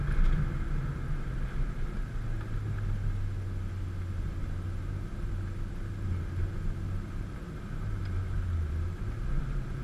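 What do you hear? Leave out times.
VW Golf GTI Mk2's 1.8-litre 8-valve four-cylinder heard close at its twin tailpipes: the exhaust is loud, rising and falling in pitch as the car accelerates and shifts gear.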